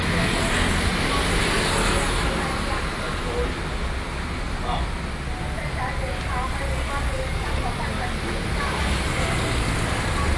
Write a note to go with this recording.
In front of the entrance convenience stores, Sony PCM D50 + Soundman OKM II